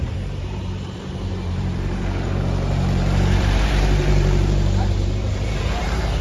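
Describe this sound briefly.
Road traffic passing close by.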